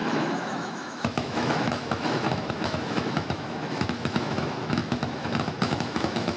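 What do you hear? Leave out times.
Aerial fireworks barrage.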